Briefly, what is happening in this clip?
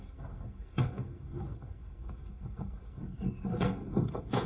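Hamsters scuffling over a carrot in a wire cage: sharp knocks and clicks scattered throughout.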